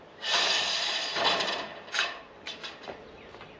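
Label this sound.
screw gun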